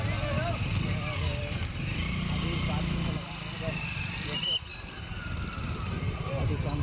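Motorcycle running at low speed with heavy wind noise on the microphone, and many people's voices of a crowd around it.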